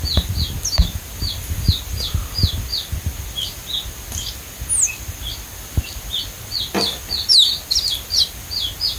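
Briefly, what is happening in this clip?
Baby quail chicks peeping.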